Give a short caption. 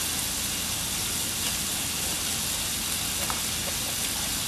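Thick slices of beef ribeye sizzling on a hot tabletop grill plate, a steady dense hiss.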